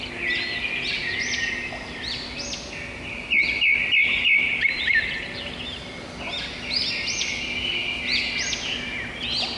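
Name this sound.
birds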